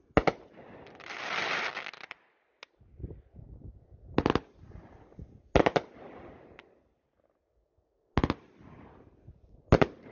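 Brothers Pyrotechnics YOWZA 21-shot 500 g firework cake firing: about five loud bangs of shells breaking, a second or more apart, with fainter launch thumps between them and a hissing trail of sparks after several bangs.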